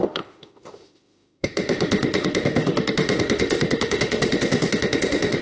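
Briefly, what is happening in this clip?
Ball-pein hammer peening over the centre of a Maserati V8 sprung engine mount, metal on metal: several short bursts of blows.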